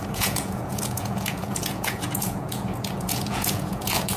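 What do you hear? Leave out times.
Foil Pokémon booster pack wrapper crinkling and crackling as it is handled and opened, with trading cards clicking and sliding against each other.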